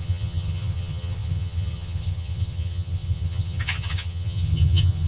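Steady, even, high-pitched buzz of an insect chorus. A low rumble rises and a few faint clicks sound over the last two seconds.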